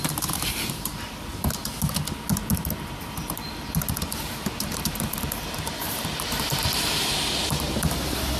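Typing on a laptop keyboard: irregular clusters of key clicks, with pauses between bursts. A soft hiss rises in the background from about five and a half seconds in.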